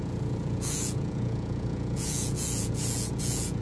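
Airbrush spraying metallic lacquer in short hissing bursts as the trigger is pressed and released: one burst about a second in, then five quick bursts in a row from about two seconds on. A steady low hum runs underneath.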